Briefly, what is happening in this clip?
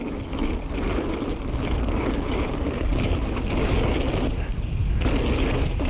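Mountain bike ridden fast down a dirt trail: heavy wind noise on the microphone and tyres rumbling over dirt and dry leaves.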